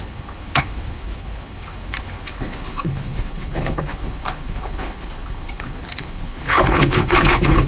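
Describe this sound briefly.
Hand-pumped Archimedes drill whose twisted square shaft spins the bit back and forth as it bores into a wooden board.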